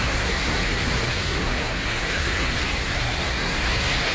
Taipei, Taiwan - Before the coming storm
Before the coming storm, Sony PCM D50 + Soundman OKM II